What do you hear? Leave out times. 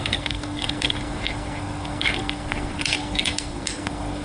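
Lock pick working the pin stack of a Titan K pin-tumbler padlock under tension: scattered light metallic clicks and scrapes.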